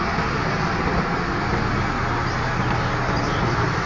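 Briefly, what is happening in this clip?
LiuGong crawler bulldozer's diesel engine running steadily under load, with the tracks working through sand.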